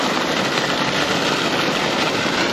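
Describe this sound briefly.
Steady rushing of flowing river water, an even noise with no rhythm or pitch.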